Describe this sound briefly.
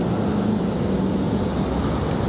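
Busy road traffic: cars and other vehicles running past close by, a steady dense rumble with engine tones rising and falling.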